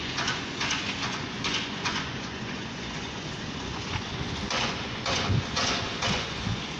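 Heavy low-loader truck convoy moving slowly, a steady engine rumble with a series of sharp clicks and knocks, several in a cluster about four and a half to six seconds in and a loud one near the end.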